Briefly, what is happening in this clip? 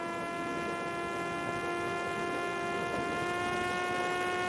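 Parrot Disco's electric propeller motor whining.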